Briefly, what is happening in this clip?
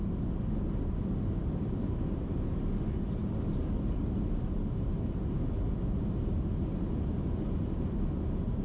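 Steady low rumble of a car driving at highway speed: tyre and engine noise.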